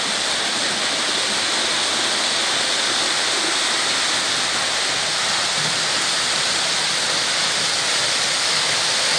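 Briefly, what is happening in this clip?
Märklin H0 model trains running on stamped-metal M-track.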